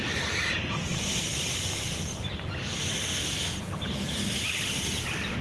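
Outdoor background noise: a low rumble of wind on the phone's microphone, with a soft hiss that swells and fades every second or two.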